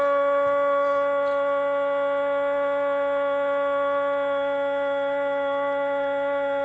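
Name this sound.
commentator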